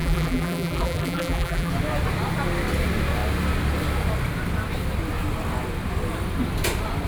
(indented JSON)
{
  "title": "花蓮市國富里, Taiwan - Corner the market",
  "date": "2014-02-24 16:50:00",
  "description": "sitting in the Corner of the market, Traffic Sound\nBinaural recordings\nZoom H4n+ Soundman OKM II",
  "latitude": "23.99",
  "longitude": "121.60",
  "timezone": "Asia/Taipei"
}